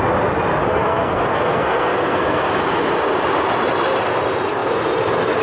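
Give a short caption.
Boeing 777-300ER's GE90 turbofan engines on final approach, a loud steady jet roar as the airliner flies low past, with an engine whine that slowly drops in pitch as it goes by.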